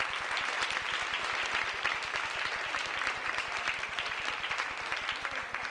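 Audience applauding, the clapping gradually fading.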